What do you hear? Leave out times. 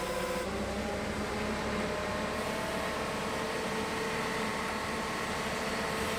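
Forklift engine running steadily while the mast hoists a car engine hanging from straps.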